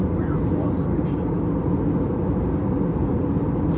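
Loud, steady drone of an airliner in flight, heard from inside the cabin: a deep, even rumble of engine and airflow noise that cuts off abruptly near the end.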